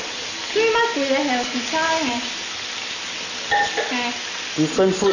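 Stir-frying in a wok: vegetables and meat sizzling steadily in hot oil while a metal spatula stirs and scrapes them. A few short, louder pitched sounds come about one, four and five seconds in.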